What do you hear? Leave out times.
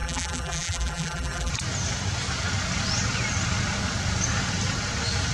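Steady low rumble outdoors.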